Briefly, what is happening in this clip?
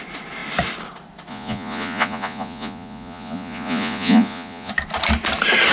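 Fork parts and tools being handled during motorcycle fork reassembly.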